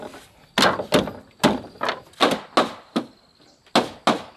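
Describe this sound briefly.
Hollow bamboo poles knocking and clattering while a bamboo railing is handled and fitted: many irregular sharp knocks, some in quick runs.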